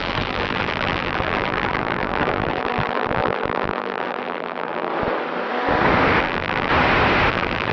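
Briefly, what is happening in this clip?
Airflow rushing over an RC warbird's onboard camera in flight, with the steady whine of its electric brushless motor and propeller underneath.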